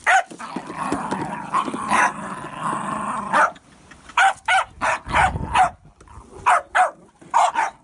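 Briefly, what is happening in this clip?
Jack Russell terriers barking sharply again and again and growling.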